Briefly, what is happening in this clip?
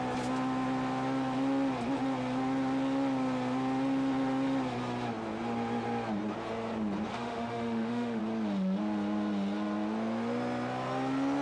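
Peugeot 206 S1600 rally car's 1.6-litre four-cylinder engine running at full race pace, heard from inside the cabin. Its pitch climbs under acceleration and drops sharply several times as the car brakes and shifts down through the gears for corners.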